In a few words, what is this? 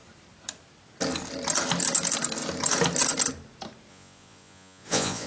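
sewing machine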